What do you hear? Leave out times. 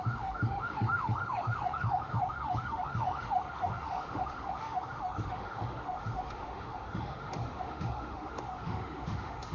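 Emergency-vehicle siren in a rapid yelp.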